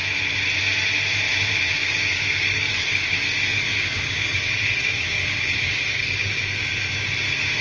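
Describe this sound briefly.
Polaris Indy snowmobile's two-stroke engine running at an even cruising speed, with the whir of its track, steady throughout.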